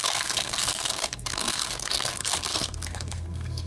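Thin clear plastic wrapper crinkling as fingers peel it off a small toy pin. The crackling dies away about three seconds in.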